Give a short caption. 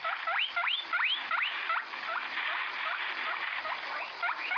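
A chorus of many small animals squeaking.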